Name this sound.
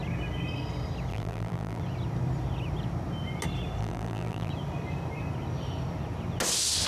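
rifle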